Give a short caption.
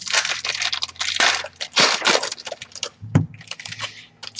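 Trading-card pack wrappers being torn open and crinkled by hand: an irregular run of short rustling tears.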